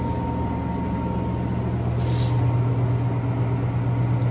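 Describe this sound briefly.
Elevator car running, heard from inside the car: a steady low hum with a thin, faint whine above it and no other events.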